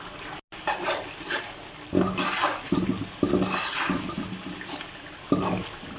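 Metal spatula stirring and scraping through chicken karahi in a karahi wok, with the thick gravy sizzling and bubbling in uneven strokes. The sound drops out briefly about half a second in.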